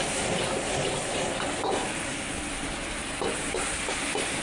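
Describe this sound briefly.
Metal spatula stirring chicken and vegetables in a steel wok, clinking and scraping against the pan at irregular moments, over a steady sizzle of the frying sauce.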